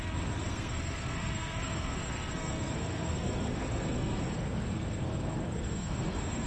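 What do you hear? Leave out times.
Electric motor and propeller of an Aeroscout RC airplane, heard from an onboard camera in flight: a steady whine over heavy rushing air noise.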